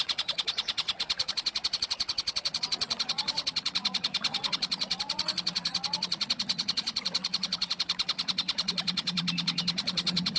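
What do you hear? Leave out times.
Recorded call of a tengkek buto (Javan kingfisher).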